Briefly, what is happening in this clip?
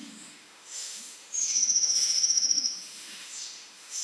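Long-handled broom sweeping a dirt path in soft, regular swishing strokes.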